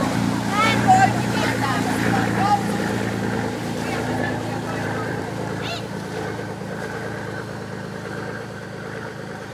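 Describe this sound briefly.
A boat engine running steadily, with people's voices in the background.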